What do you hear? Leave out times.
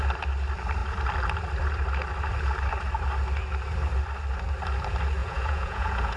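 Strong wind buffeting the action camera's microphone as a steady, loud low rumble, with water rushing and spray hissing along the hull of an RS400 sailing dinghy sailing fast.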